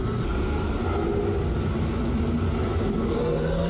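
Steady low rumble and rush of a water-ride boat moving along its channel, with a few faint held tones above it.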